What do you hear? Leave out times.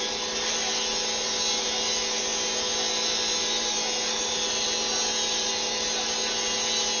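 Powered arthroscopic burr running steadily while it shaves bone at the femoral head-neck junction: a constant motor hum with a fixed whine and a high hiss.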